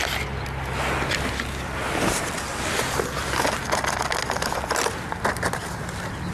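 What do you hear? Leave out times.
Hands digging and scraping in loose garden soil while a flexible plastic seedling cell tray is squeezed and handled: a string of small crackles, rustles and scrapes.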